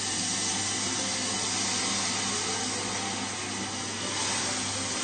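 Soy sauce poured into hot sesame oil and chopped garlic in a small stainless saucepan, sizzling with a steady loud hiss.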